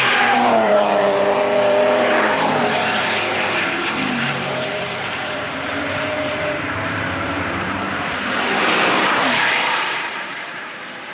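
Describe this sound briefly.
Several track cars passing one after another at speed, engines revving hard, their pitch rising and dropping through gear changes.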